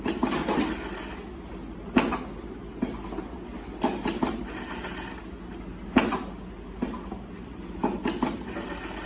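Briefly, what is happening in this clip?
Wire harness spot tape wrapping machine cycling.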